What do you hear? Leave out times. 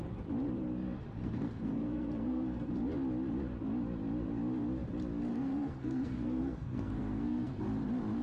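Dirt bike engine running loud under constant throttle changes.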